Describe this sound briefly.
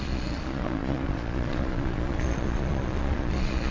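Gravel bike being ridden off-road: steady rumble of tyres over rough ground and wind on the microphone.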